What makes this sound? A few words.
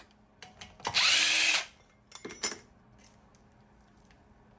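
power drill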